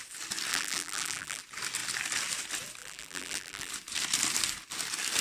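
Plastic postal mailer bag crinkling in uneven rustles as it is handled and opened by hand.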